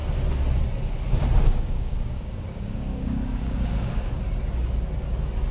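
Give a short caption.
Truck engine running and road noise heard from inside the cab while driving, as a steady low drone.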